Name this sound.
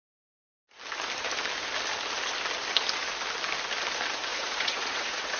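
water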